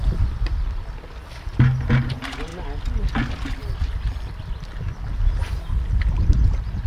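River water lapping and sloshing around a log at the bank, with a steady low rumble of wind on the microphone and scattered light clicks. A short voice sounds about one and a half seconds in.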